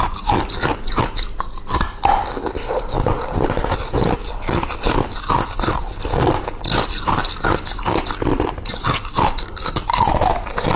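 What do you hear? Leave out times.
Clear ice cubes being bitten and chewed: a dense, unbroken run of sharp crunches and cracks.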